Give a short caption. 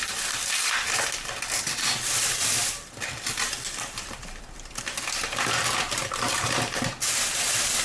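Kitchen handling noise as flour is fetched and added to yeast dough: rustling and crinkling of a flour bag mixed with irregular knocks and scrapes.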